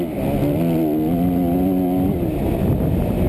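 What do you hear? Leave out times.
Motocross bike engine heard from the rider's helmet, revving up in repeated rising sweeps and dropping back at each gear change or corner. Heavy wind rush on the microphone underneath.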